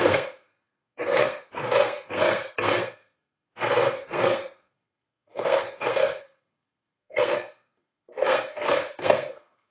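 A lime being zested on a domed metal grater: short rasping strokes of the peel across the grating teeth, coming in runs of two to four with brief pauses between.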